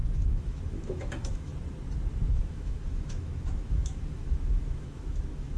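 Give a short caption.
Irregular clicks and knocks as a headlight is worked into its mounting behind a Jeep TJ's grille, over a steady low rumble.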